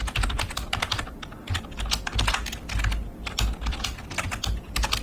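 Typing on a computer keyboard: an irregular run of quick key clicks, several a second, with short pauses between bursts.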